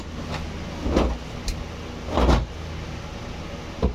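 Clothes being shaken out with sharp flapping snaps, three loud ones roughly a second apart and a few softer ones, over a steady low hum.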